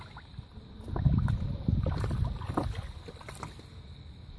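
Landseer puppy splashing and pawing at the water in a small paddling pool, a stretch of sloshing and splashes starting about a second in and lasting about two seconds, then dying down.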